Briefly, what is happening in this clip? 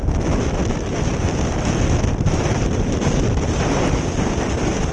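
Loud, steady rush of freefall wind buffeting the microphone of a camera carried in freefall.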